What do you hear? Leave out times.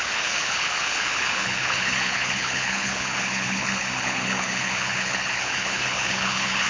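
Steady hiss of a hose-end spray nozzle misting liquid fertilizer over trays of succulents.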